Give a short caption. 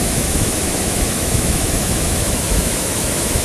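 Surf breaking on a sandy beach, a steady rushing, with wind rumbling on the microphone.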